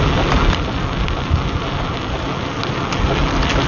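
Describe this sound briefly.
Bicycle tyres rolling along a paved trail: a steady crackly hiss with scattered irregular ticks and clicks. It includes the back tire, which the rider says might need a little adjusting but is mostly fine.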